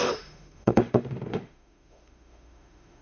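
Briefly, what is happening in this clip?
A run of sharp knocks and clatter, about a dozen, as a plastic glue bottle is handled, opened and knocked against a plastic mixing bowl.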